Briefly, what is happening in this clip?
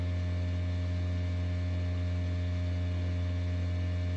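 Egg incubator running with a steady, even hum.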